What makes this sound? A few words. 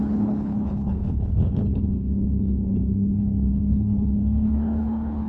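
ATV engine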